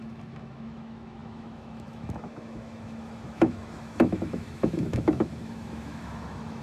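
Knocks and bumps of handling right at the phone's microphone: two sharp knocks about halfway through, then a quick run of smaller knocks, over a steady low hum.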